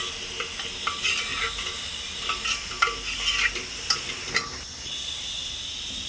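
Sliced onions sizzling in hot oil in an aluminium pressure cooker while a metal ladle scrapes and knocks against the pot as they are stirred. The clinks stop about four and a half seconds in, leaving a steady sizzle.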